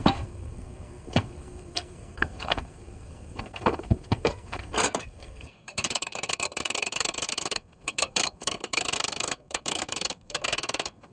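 Scattered metallic knocks and clicks from a sheet-metal brake being worked as aluminium sheet is bent. About five seconds in, these give way to a dense run of scraping strokes with short pauses, from a small aluminium piece being worked by hand in a bench vise.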